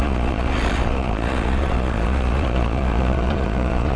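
Sinnis Terrain 125's single-cylinder engine running steadily at low speed, with a noisy hiss of wind and gravel over it.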